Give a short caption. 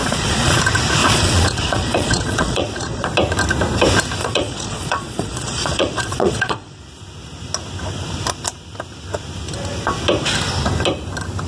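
Hand ratchet wrench clicking in quick irregular runs as a bolt on the car's underside is turned.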